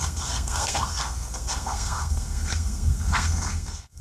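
Scissors cutting through a sheet of EVA craft foam: faint, irregular snips and crunches, over a low background hum.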